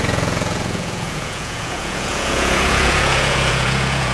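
Small motor scooter engines running as scooters pass close by. The loudest comes about three seconds in, as one overtakes and rides off ahead.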